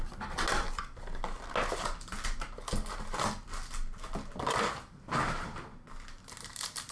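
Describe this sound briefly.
Upper Deck hockey card packs being torn open and their wrappers crinkled, in a run of irregular rips and rustles.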